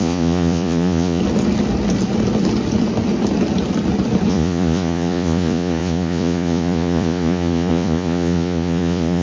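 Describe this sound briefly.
Steady rain falling on a car's windscreen and roof, heard from inside the cabin as a dull low drumming with scattered light drop ticks.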